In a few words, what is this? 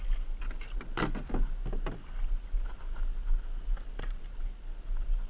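fish splashing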